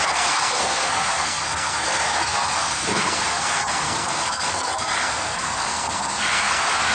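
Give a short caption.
Water jetting from a hose spray nozzle onto a soaked rug, a steady spray rinsing the shampoo out of the pile.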